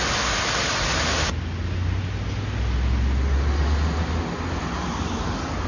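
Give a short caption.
City street traffic: cars and other vehicles passing, a steady wash of engine and tyre noise.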